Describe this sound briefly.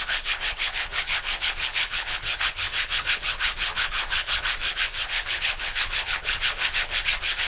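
A small wooden block rubbed back and forth by hand on a flat sandpaper board, hand-sanding in rapid, even strokes.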